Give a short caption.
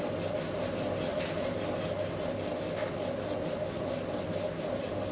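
Electric potter's wheel running with a steady hum while hands rub the wet clay of a pot spinning on it.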